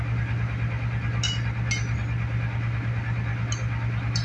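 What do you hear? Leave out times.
A steady low hum.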